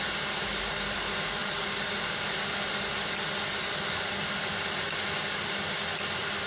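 Steady, even hiss with a faint low hum that does not change.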